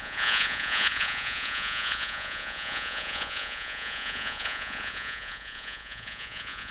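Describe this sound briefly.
Battery-powered toy car racing track running.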